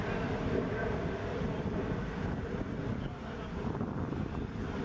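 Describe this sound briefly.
Wind buffeting the microphone, a steady rumbling noise.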